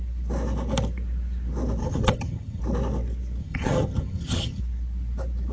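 Fine-tip ink pen scratching across a paper label in short, separate strokes, about one every second.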